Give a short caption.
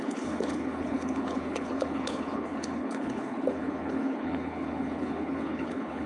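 Melted butter sizzling and frothing in a hot skillet, a steady crackling hiss.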